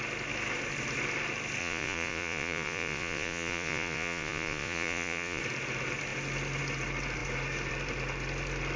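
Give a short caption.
Fixed-wing drone's motor and propeller running steadily, picked up by a camera mounted on the airframe.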